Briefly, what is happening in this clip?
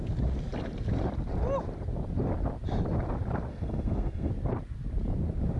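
Wind buffeting the camera microphone: a loud, gusting rumble.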